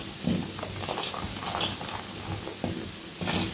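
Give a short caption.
Hands crushing a block of reformed gym chalk into powder: irregular soft crunches and crumbling crackles as the block gives way.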